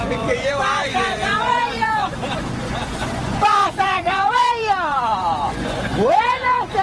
Cartagena, Bomba del Amparo, PARADA DE BUSES
Traditional Bus sparring to anounce and collect passengers for pasacaballos.